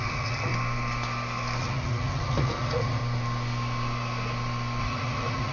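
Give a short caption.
Electric pump of a homemade biodiesel processor running with a steady low hum while it mixes catalyst into the oil.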